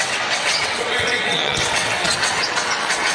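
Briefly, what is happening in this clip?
A basketball being dribbled on the hardwood court, short knocks under a steady murmur of arena crowd noise.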